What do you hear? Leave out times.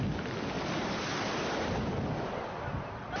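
Sea surf breaking in the shallows, a steady rushing wash of foam.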